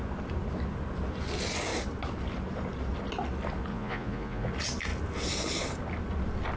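Jjajangmyeon noodles being slurped twice, each a short hissing suck, with a few light clicks in between, over the faint steady hum of an air conditioner.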